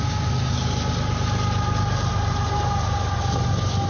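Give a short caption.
Diesel-electric locomotive at the tail end of a loaded coal train running past close by.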